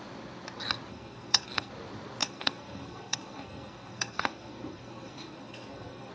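Light clinks and taps against a mixing bowl, about ten in all and mostly in the first four and a half seconds, as a dry flour-and-spice coating mix is worked by hand, over a faint steady hum.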